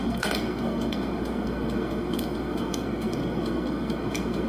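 Knife and glass jar of minced garlic being handled: two sharp clicks near the start, then faint light ticks of the knife against the jar over a steady low hum.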